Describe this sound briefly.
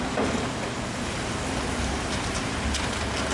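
Slow-moving narrow-gauge train running along the track, heard from aboard as a steady rumble.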